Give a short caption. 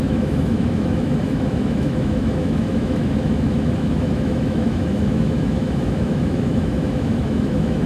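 Steady cabin noise inside an Airbus A320 in its climb: the even roar of the twin turbofan engines and rushing air, with a steady hum running through it.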